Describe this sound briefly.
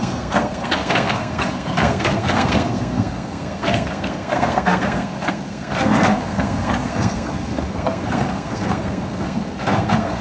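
Hitachi ZX210 hydraulic excavator with its diesel engine running steadily while the bucket digs into rocky sand, with frequent knocks and clatters of stone against steel.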